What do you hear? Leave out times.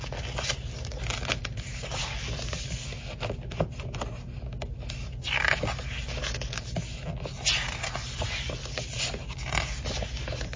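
Pages of a hardcover sticker book being turned and smoothed by hand: repeated papery swishes and rustles, with a few sharper page flips, over a faint steady low hum.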